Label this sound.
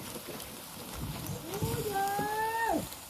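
call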